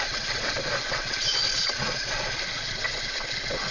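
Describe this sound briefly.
Water splashing and churning as a hooked wels catfish thrashes at the surface close to the bank, in short irregular bursts over a steady background noise.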